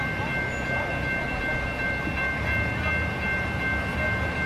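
Railroad crossing warning bell ringing steadily as a high ringing tone over a low, even outdoor rumble.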